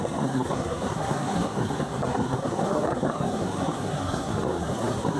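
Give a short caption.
Strong wind buffeting the microphone over the wash of heavy surf breaking on the beach, a steady, unbroken noise with no lulls.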